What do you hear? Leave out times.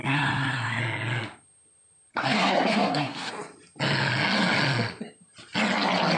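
Puppy growling in play while tugging on a plush toy.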